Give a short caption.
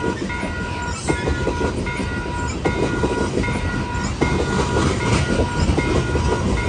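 Loaded coal gondolas of a BNSF unit coal train rolling past close by.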